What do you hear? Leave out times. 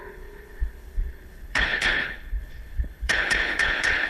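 A 9mm Beretta CX4 Storm carbine firing in quick pairs.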